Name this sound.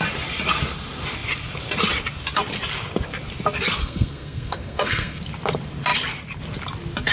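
frying pan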